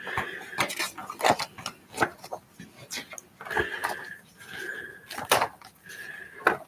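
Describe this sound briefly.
Pages of a spiral-bound book being turned one after another: repeated paper swishes and rustles, with sharp clicks as the pages flip over the wire coil binding.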